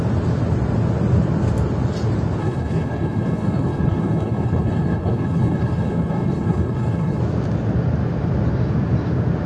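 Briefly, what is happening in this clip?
Steady engine and road drone heard from inside a moving coach's cabin.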